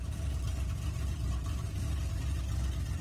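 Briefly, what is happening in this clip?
Engine idling steadily, the sound even and heavy at the low end.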